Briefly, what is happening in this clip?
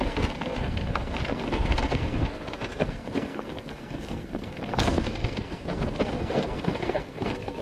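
Electric mountain bike descending a rough trail: tyres rumbling over rock and gravel, with the bike rattling and knocking over the bumps and wind buffeting the microphone.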